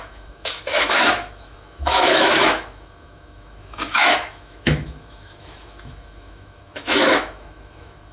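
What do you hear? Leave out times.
Trowel scraping tile adhesive onto a wall.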